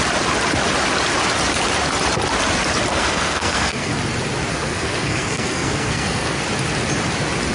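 Heavy rain pouring steadily, with one sharp tap about two and a half seconds in.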